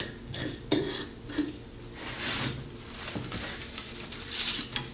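Light clicks, knocks and scrapes as the cap of a metal can of contact cement is unscrewed and its applicator brush is worked against the can, with a short scraping sound near the end.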